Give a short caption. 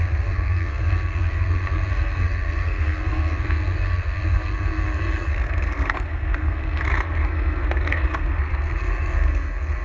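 Steady wind noise on the microphone of a GoPro camera mounted on a road bike while riding: a loud low rumble with a hiss above it.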